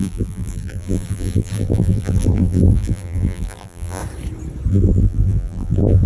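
Red smooth-coated puppy chewing and tugging a fabric rope toy on grass: irregular soft thumps and rustles, the loudest about two and a half seconds in.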